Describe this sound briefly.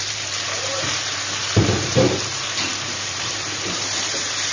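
Chicken strips, onions and red bell pepper sizzling as they fry in a frying pan, stirred with a wooden spoon that knocks against the pan a few times.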